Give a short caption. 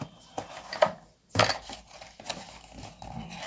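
Small clicks and rustling from objects being handled.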